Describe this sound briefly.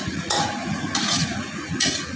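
Water spinach stir-frying in a wet wok, sizzling steadily, while a metal ladle scrapes and clinks against the wok.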